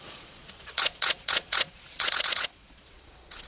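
Camera shutter clicks: four single clicks about a quarter second apart, then a quick burst of several more in rapid succession.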